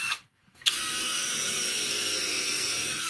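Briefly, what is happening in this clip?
Cordless drill-driver driving screws into plywood.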